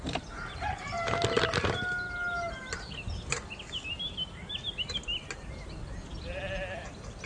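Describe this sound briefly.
Farmyard animal calls.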